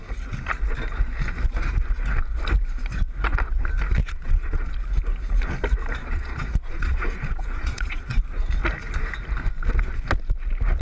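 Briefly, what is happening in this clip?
Handling and wind noise from a camera fixed to a slackline as someone walks it: a steady low rumble of wind on the microphone with many irregular clicks and knocks as the line bounces and sways.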